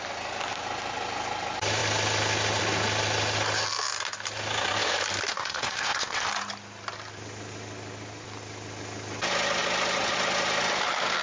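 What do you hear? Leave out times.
Car engine idling, broken by about five bursts of loud cracking and snapping as plastic toys are crushed under a car tyre.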